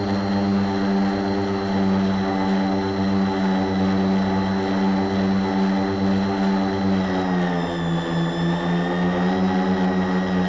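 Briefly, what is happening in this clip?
Four Multistar 2212 920kv brushless motors spinning 10x4.5 propellers on a 450 quadcopter, heard up close from a Mobius action camera mounted on the frame: a loud, steady buzzing hum.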